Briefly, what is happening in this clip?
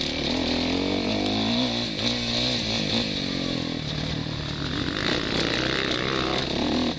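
Suzuki RM-Z450 motocross bike's 449 cc four-stroke single-cylinder engine revving up and down as it is ridden hard round a dirt track, heard from a helmet camera.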